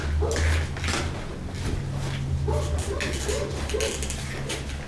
3136 Rosa Parks
Rubbing ash from a house fire. Two condenser mics and a contact mic through a bullhorn.